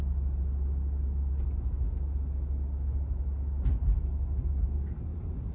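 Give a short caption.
Steady low drone of a 1990 Cadillac Brougham cruising at about 34 mph, heard inside the cabin: its V8 engine and tyres on the road.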